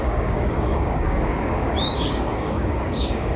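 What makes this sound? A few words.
bird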